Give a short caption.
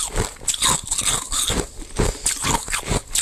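Ice bitten and chewed close to the microphone: a rapid run of crisp crunches and cracks.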